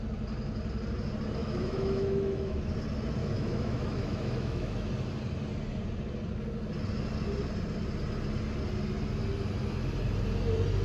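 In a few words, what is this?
bus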